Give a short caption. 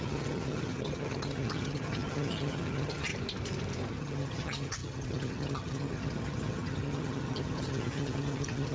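Eggs deep-frying in plenty of hot oil in a carbon-steel wok, sizzling and crackling steadily over a constant low rushing noise.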